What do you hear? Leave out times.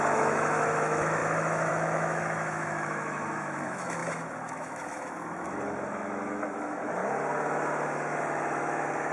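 Jungheinrich DFG 425s diesel forklift engine running as the truck drives up and raises its mast, revving up and settling back several times.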